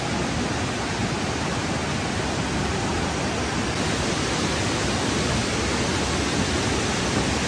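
Steady, even rushing of a river and waterfall in the gorge below, a constant roar of falling water.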